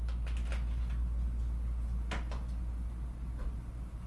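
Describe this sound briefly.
Scattered clicks and knocks of small objects being handled, over a steady low hum. There are about five short knocks in all.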